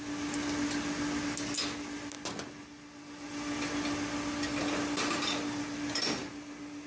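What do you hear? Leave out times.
Dishwasher running: a steady motor hum with water washing inside and a few knocks and clatters.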